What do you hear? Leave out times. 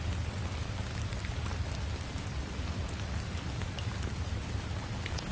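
Steady rain sound, an even hiss with scattered sharp drop ticks, over a faint low hum.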